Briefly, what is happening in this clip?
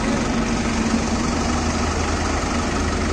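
Diesel engines of a Hyundai tracked excavator and a tractor running steadily.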